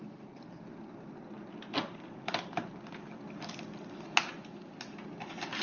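Cooked crab's shell cracking and clicking as hands pry the top shell off and break the body apart: several sharp cracks, the loudest a little before four and a half seconds in, over a steady low room hum.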